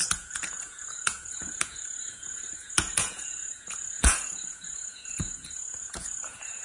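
Plastic back cover of a DZ09 smartwatch being pressed and snapped onto the case: a series of small clicks, with the loudest snap about four seconds in as it seats.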